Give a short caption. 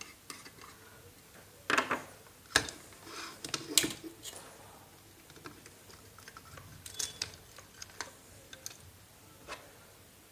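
Small screwdriver scraping and clicking on the brass terminal screw of a switchboard socket while a copper wire is fastened under it, with soft rustling as the wire is handled.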